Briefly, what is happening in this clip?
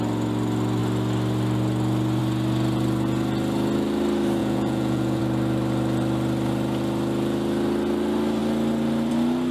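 A 2000 Dodge Dakota's 4.7-litre V8 revving hard during a burnout, the rear tires spinning.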